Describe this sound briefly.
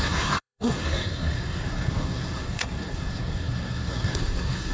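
Rain falling on pond water, with wind buffeting the microphone in uneven low rumbles. A few sharp clicks stand out over it.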